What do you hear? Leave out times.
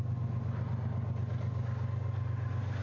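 Multi-chime air horn of a BNSF freight train's lead diesel locomotive sounding the grade-crossing signal: a long blast, a short one.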